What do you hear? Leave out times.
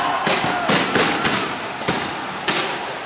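Tear gas rounds going off.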